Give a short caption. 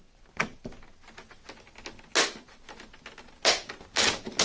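Plastic screen bezel of a Dell Inspiron 15 5570 laptop being prised off the display, its clips snapping loose in a string of sharp, irregularly spaced clicks.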